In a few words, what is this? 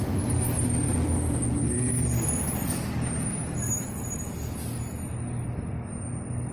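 box truck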